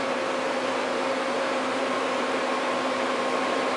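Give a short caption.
Hyupshin Drill Master CNC gantry drilling machine running: a steady loud mechanical hum and hiss with a constant whine of fixed pitch.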